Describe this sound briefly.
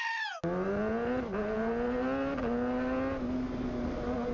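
Kawasaki ZX-6R 636's inline-four through an Austin Racing GP1R aftermarket exhaust, ridden hard: the revs climb through several quick upshifts.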